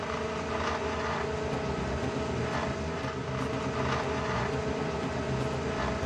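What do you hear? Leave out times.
Stepper motors of a small CNC milling machine driving its axes with the spindle off: a steady pitched whine.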